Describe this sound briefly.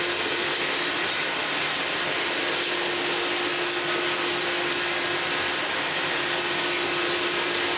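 Steady running noise of a diesel multiple unit railcar heard from inside the cab, a continuous drone with a held hum and a few faint clicks from the wheels on the track.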